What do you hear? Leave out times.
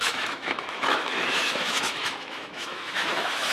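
A box cutter slitting the tape along a sealed cardboard box, mixed with the box scraping and knocking on the counter as it is tipped and turned.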